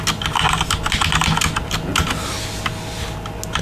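Typing on a computer keyboard: a quick run of keystrokes over the first two seconds, then a few scattered key presses.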